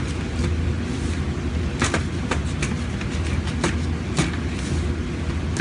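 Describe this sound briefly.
A freshly baked pizza being cut on a round metal pan: irregular sharp clicks and knocks as the cutter strikes the pan, over a steady low hum.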